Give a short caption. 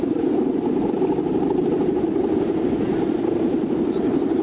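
Guangan hummer bow on a large Balinese bebean kite, droning as the wind drives its string: one loud, steady, slightly wavering buzz.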